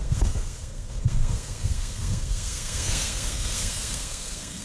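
Loose bedding straw rustling as it is handled, a rushing noise that swells about three seconds in, with dull knocks and a sharp click about half a second in.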